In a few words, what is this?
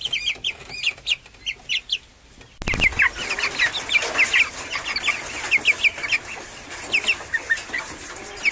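chicken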